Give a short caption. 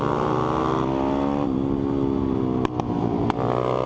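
A 140 cc pit bike's single-cylinder four-stroke engine, heard from on board, revving up hard and dropping away again and again as the rider accelerates, shifts up and backs off for corners.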